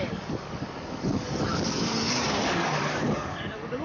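Car engine with road and tyre noise, building to its loudest about two to three seconds in over a steady low engine note.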